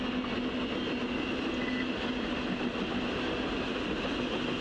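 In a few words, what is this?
freight train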